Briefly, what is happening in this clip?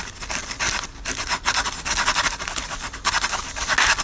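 A pen scratching across paper in quick drawing strokes with short pauses between them, ending with two sharper, louder strokes.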